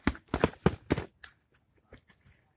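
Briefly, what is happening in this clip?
Foam-padded sparring swords striking padded shields and bodies.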